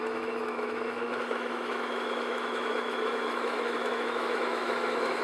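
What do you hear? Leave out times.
Stand mixer running with its wire whisk, whipping cold heavy cream in a glass bowl toward soft peaks: a steady motor hum and churn that grows slowly louder.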